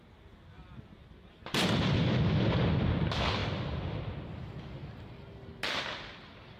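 A large firework bomb explodes on the ground about one and a half seconds in: one very loud blast that rumbles and echoes away over several seconds. A sharper bang follows about a second and a half later, and another near the end.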